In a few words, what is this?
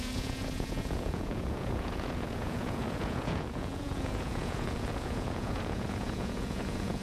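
drone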